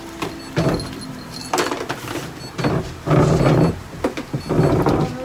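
Brushing a cat's fur: a series of noisy brush strokes about a second apart, with small knocks and handling noise.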